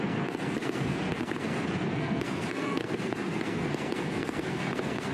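Fireworks display: a dense, continuous barrage of shell bursts and crackle, one blast running into the next with no pause.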